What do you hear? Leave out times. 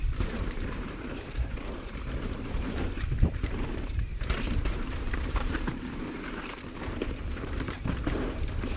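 Focus SAM² electric mountain bike riding fast down a dirt trail: tyres rolling over packed dirt and roots, with the bike rattling and knocking over bumps in frequent sharp clicks. Heavy rumble of wind buffeting the helmet-mounted camera underlies it.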